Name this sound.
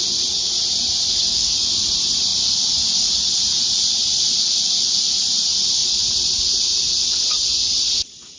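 insects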